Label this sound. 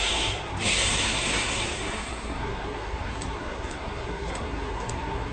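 mouse click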